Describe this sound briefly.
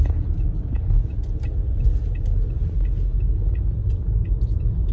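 Steady low rumble of a car's engine and tyres heard from inside the cabin while driving slowly, with faint, regularly spaced ticks above it.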